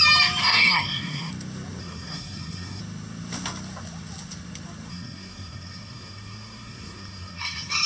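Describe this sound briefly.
Backyard chickens calling.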